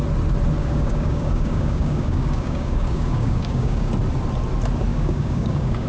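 Inside a car's cabin, the steady low rumble of engine and tyres as the car drives through a parking lot, with a few faint clicks and ticks.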